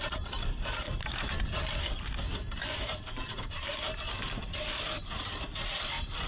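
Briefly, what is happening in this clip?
Hand ice saw scraping back and forth across a large block of lake ice in repeated strokes.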